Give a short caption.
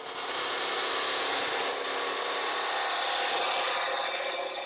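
Baileigh BS-712MS metal-cutting bandsaw, in vertical mode at its fastest speed, cutting through a piece of aluminum with its aggressive blade.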